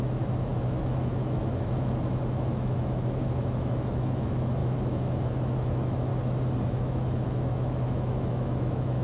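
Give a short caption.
Cessna 208 Caravan's PT6A turboprop engine and propeller droning steadily inside the cockpit in level flight: a constant low hum over a steady rushing noise, with a thin high whine.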